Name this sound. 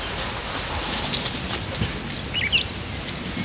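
animal chirps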